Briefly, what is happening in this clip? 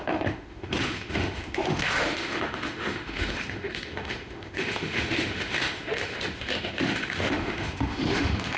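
A cardboard shoebox and its paper wrapping being opened and handled by hand: irregular rustling and crinkling with many short, sharp scrapes.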